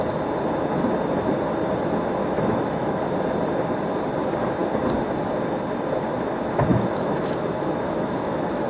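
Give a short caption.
Steady road and engine noise of a car driving along a highway.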